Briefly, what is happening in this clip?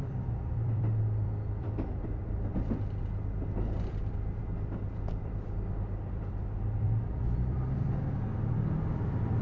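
KiHa 75 diesel railcar running, its engine drone steady and low, with the pitch of the engine note stepping up and down several times as the power changes.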